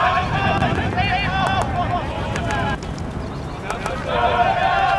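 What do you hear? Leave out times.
Voices shouting and calling across a field hockey pitch, the words unclear, with a few sharp knocks among them.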